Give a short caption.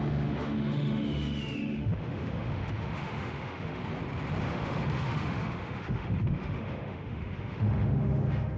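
Propeller aircraft engines droning overhead.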